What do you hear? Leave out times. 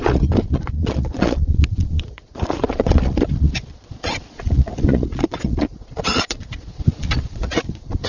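Cardboard packaging rustling and being handled.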